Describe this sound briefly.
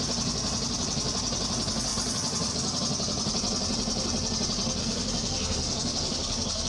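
Belt-driven air compressor running steadily, its 1 HP Crompton electric motor turning the Modi Master piston pump by V-belt as it pumps air into the receiver tank.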